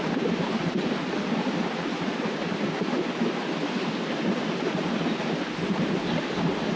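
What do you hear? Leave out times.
Water of a river flowing steadily: an even rushing with small irregular splashes.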